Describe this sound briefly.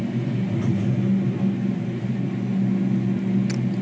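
Wooden toy subway cars rolled by hand along a wooden track: a steady rolling rumble of wooden wheels on wood, with a few faint clicks.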